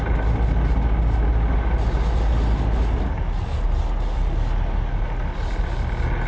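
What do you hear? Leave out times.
Sportfishing boat's diesel engines running steadily under load as the boat backs down on a hooked marlin, a heavy low drone with churning wash.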